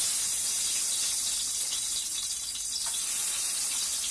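Two peeled boiled eggs frying in hot oil in a steel karahi: a loud, steady sizzle, with a single pop about three seconds in.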